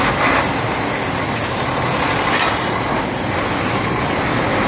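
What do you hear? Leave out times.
Road traffic on a busy street: cars, vans and motorcycles running past in a steady noise.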